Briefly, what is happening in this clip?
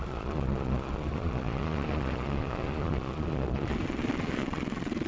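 MV-22 Osprey tiltrotor hovering low with a sling load, its rotors and turboshaft engines making a loud, steady, dense noise as the downwash blasts the ground. The tone of the noise shifts abruptly a few times.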